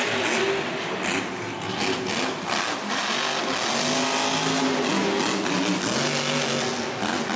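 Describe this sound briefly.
Grave Digger monster truck's supercharged V8 engine revving hard, its pitch rising and falling repeatedly as the truck drives around the arena.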